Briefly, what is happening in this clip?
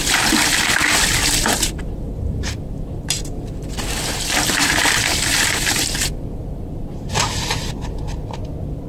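A soaked chunk of concrete being crushed and crumbled by hand in a bucket of water.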